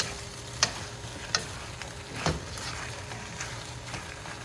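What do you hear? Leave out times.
Beef and broccoli sizzling in a hot nonstick wok as they are stir-fried with a wooden spatula.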